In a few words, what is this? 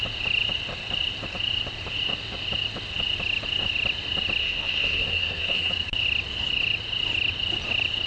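insects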